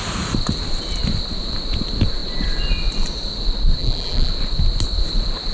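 Woodland ambience: a steady high insect drone sets in about half a second in, with a few short bird chirps. Scattered soft low thuds and one sharp click about four and a half seconds in.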